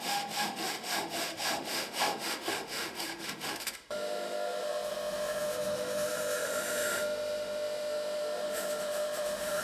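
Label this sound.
hacksaw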